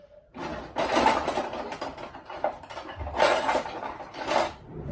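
Rummaging through a kitchen drawer of metal utensils, cutlery clattering and rattling on and off, with louder clinks near the middle and toward the end.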